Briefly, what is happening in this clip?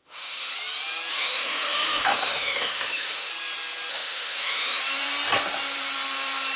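A cordless drill spins a nylon brush inside the necks of rifle brass cases.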